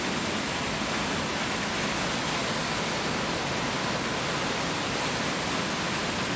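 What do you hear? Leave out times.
Waterfall and the torrent below it in a narrow rock gorge, a loud, even, unbroken rush of falling water.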